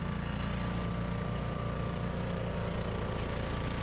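An engine running steadily at a constant speed: a loud, low, even drone.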